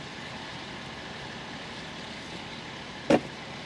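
Steady hum of a vehicle cabin with the engine idling, broken once about three seconds in by a short, sharp knock.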